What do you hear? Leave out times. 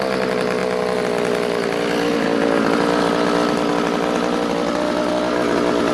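Vintage Husqvarna 32, a 32cc two-stroke chainsaw powerhead with no bar or chain, running just after starting. It holds a steady speed.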